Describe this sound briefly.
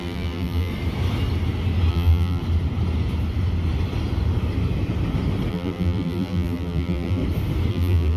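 Double-stack intermodal freight train's container well cars rolling past: a steady rumble with the clatter of steel wheels on the rails.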